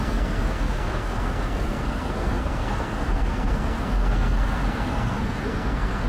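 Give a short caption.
Street traffic noise: passing motor vehicles with a steady low rumble.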